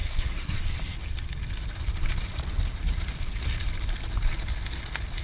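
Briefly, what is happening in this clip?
Scott Genius full-suspension mountain bike rolling along dirt singletrack: tyres crackling and rumbling over the dirt, with scattered clicks and rattles from the bike and low wind rumble on the camera's microphone.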